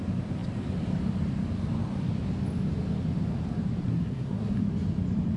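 Steady low rumble with no breaks or distinct events.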